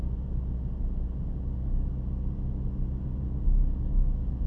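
Hyundai Tucson SUV moving slowly on light throttle, heard from inside the cabin: a steady low engine and drivetrain rumble, with a couple of heavier low bumps near the end.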